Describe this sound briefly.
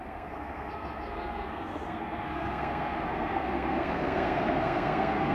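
A train approaching, its running noise growing steadily louder.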